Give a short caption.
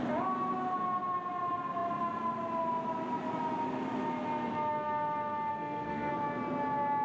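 FDNY fire engine's mechanical siren, a Federal Q-type.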